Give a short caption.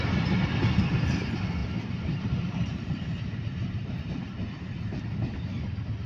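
Passenger train coaches rolling past on the track.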